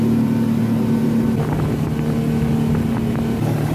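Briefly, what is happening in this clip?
Twin Yamaha 250 outboard motors running at speed: a steady engine drone over the rush of the boat's wake.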